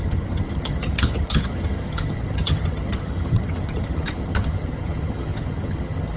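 Computer keyboard being typed on: a dozen or so irregular key clicks, thinning out after about four and a half seconds, over a faint steady low hum.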